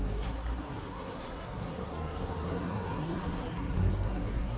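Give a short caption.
Alexander Dennis Enviro 500 double-decker bus heard from the passenger saloon while on the move: its Mercedes-Benz OM936 six-cylinder diesel and Voith automatic gearbox give a steady rumble. A whine rises and falls in pitch several times, and a few short rattles come through.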